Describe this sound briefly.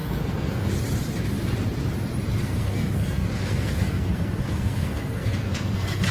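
Double-stack intermodal freight cars rolling very slowly past: a steady low rumble from the wheels on the rails, with scattered sharp clicks and clanks.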